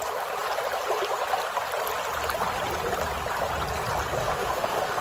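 Shallow creek running over rocks: a faint, steady rush of water.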